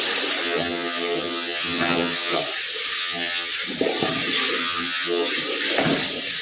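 Onion-tomato masala frying in oil in an aluminium pressure cooker: a steady sizzle, with a wooden spoon stirring and scraping through it.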